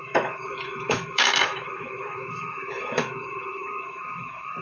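The side panel of a desktop PC case being handled and opened: a few sharp clicks and knocks, loudest in a quick cluster about one and a half seconds in. Under them runs the steady hum of the running computer.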